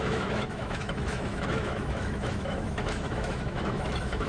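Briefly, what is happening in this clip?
Shay geared steam locomotive SL-31's bevel gears and wheels running on the truck at close range: a steady, rapid mechanical clatter of gear teeth meshing along with wheels on the rails.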